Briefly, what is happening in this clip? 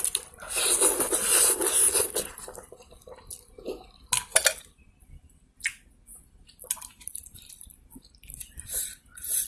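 Close-miked eating of instant noodles: several loud, noisy slurps as mouthfuls of noodles are sucked up from chopsticks.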